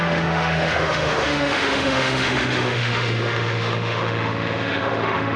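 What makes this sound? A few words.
aircraft engine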